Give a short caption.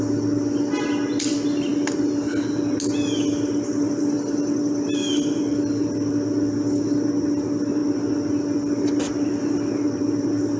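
Mini crossbow being shot.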